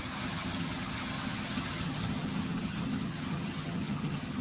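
Steady rushing of a fast-flowing stream, loud, with a low rumble underneath.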